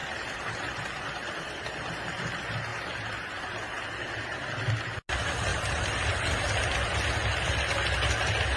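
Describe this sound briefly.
Model trains rolling along the layout's track: a steady rolling rumble and hiss of wheels and motors.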